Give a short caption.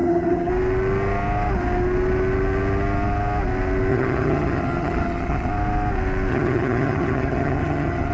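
Motorcycle engine heard from on the bike.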